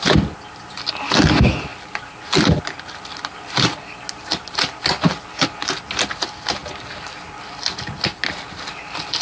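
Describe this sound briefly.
Fluffy slime made from shaving cream and borax water being squeezed and kneaded by hand in a glass bowl.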